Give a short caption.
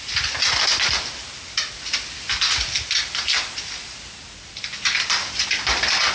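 Kittens scampering and scrabbling on carpet while chasing a toy on a cord.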